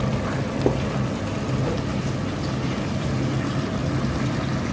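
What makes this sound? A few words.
cooking pot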